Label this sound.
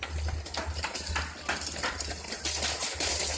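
RC truck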